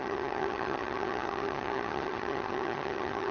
Unitop Optima ul.Struga, Łódź, Polska - Candy Factory - Unitop Optima
sound record on Struga street, behind the fence of factory